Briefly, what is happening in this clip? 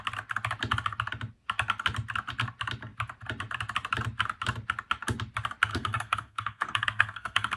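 Fast typing on a TM680 68% hot-swap mechanical keyboard fitted with Cobalt POM linear switches and blank PBT keycaps: a dense run of key clacks, broken by a few brief pauses.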